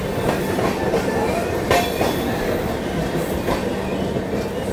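Brahmaputra Mail express train running: a steady rumble with wheel clicks over the rails, a steady hum beneath, and one sharper click about two seconds in.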